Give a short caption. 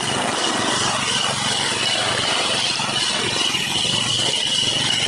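Fugu Eiji 2000 spinning reel being cranked steadily to retrieve a sinking minnow lure after the cast: a low, continuous whir with a thin high whine held throughout.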